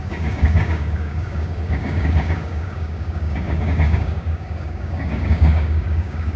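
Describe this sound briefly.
Manifest freight train rolling past with a steady low rumble.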